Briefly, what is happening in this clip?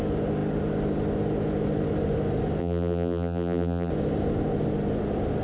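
Sea-Doo Wake Pro 230 personal watercraft running at steady speed, its engine a constant drone heard from a camera on the bow, with spray from the hull hissing alongside.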